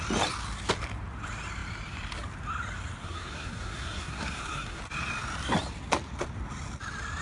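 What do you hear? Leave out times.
Small electric motor of a 1/18-scale ECX Torment RC short-course truck whining up and down as it speeds across grass and dirt and launches off a cardboard ramp. Sharp knocks come again and again as it hits the ramp and lands.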